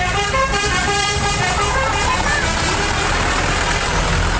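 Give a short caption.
Road traffic and engine noise.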